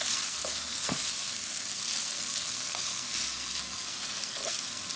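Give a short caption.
Green beans and ground beef sizzling steadily in a hot non-stick pan as they are stir-fried, with scattered clicks and scrapes of a spatula against the pan.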